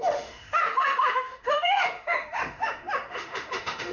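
A woman laughing hard in quick repeated bursts, in a small bathroom.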